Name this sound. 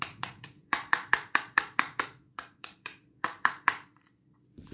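toy hair dryer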